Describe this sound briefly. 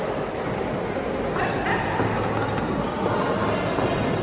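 Voices of spectators in a large echoing sports hall.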